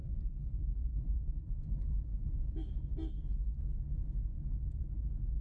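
Two short vehicle horn beeps in quick succession about three seconds in, over the steady low rumble of a moving vehicle.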